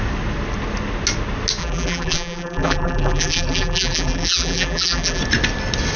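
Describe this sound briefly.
Hand work at a workbench: many small sharp clicks and snips, like tools or scissors cutting.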